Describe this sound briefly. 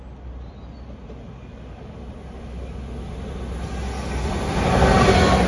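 Transport for Wales Class 197 diesel multiple unit approaching and passing through.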